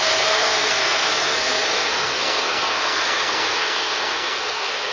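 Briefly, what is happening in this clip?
Boeing 777-300ER's GE90 turbofan engines spooling up for takeoff.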